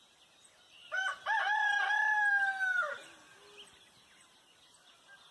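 A rooster crowing once about a second in: a short opening note, then a long held call that drops in pitch at the end.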